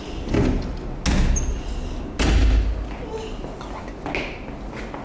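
A series of separate knocks and thuds, five in all, the loudest a heavy thud about two seconds in.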